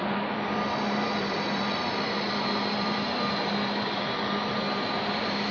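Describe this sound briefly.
High-speed electric train moving off slowly from the platform.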